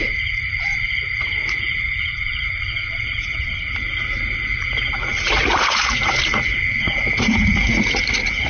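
Steady chorus of night insects, chiefly crickets, with a splash and slosh of shallow water about five and a half seconds in, followed by a few light knocks and smaller water sounds.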